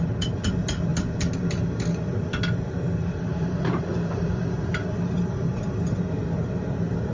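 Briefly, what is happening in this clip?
Farrier's hammer striking steel on an anvil while shaping a hot horseshoe.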